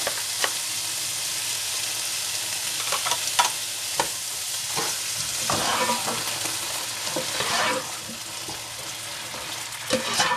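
Diced vegetables sizzling in a nonstick sauté pan while a spatula scrapes and stirs them, with repeated short scrapes and knocks against the pan. The sizzle dies down near the end.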